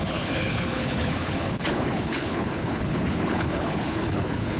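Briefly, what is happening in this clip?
New Holland E385 crawler excavator's diesel engine running steadily under working load, with a few sharp knocks of the steel bucket and stones against rock, over a steady rush of water pouring over a weir.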